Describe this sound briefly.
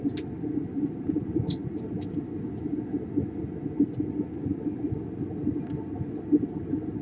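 Steady low background rumble, with faint scattered clicks and scratches from a small metal pick scraping leftover solder out of the power-jack holes on a laptop motherboard.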